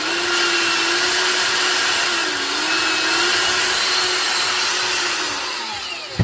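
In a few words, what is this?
angle grinder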